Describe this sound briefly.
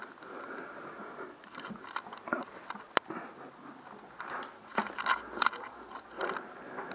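Rustling and scraping handling noise with scattered sharp clicks, from a body-worn camera and its wearer's clothing rubbing and knocking as he moves about and settles onto a bed.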